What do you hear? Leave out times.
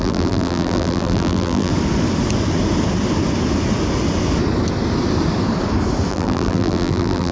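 Steady rush of a small waterfall and fast-flowing creek water.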